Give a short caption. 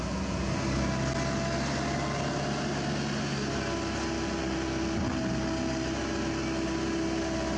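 Komatsu PC195LC excavator's diesel engine running steadily while it digs.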